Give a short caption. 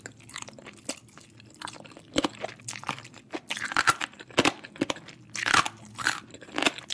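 Biting and chewing crispy spice-breaded fried chicken.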